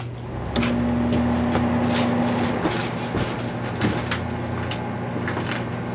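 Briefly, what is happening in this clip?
Microwave oven started: a short keypad beep and a couple of clicks.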